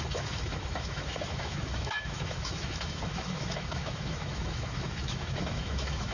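Hands seasoning a whole red snapper on a wooden cutting board: scattered light ticks of sprinkled grains and fingers rubbing the fish, with one sharp click about two seconds in, over a steady low rumble.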